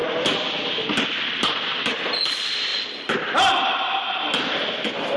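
Basketball dribbled on a hardwood gym floor, bouncing at an uneven rhythm in a large hall, with a short rising squeak about three and a half seconds in.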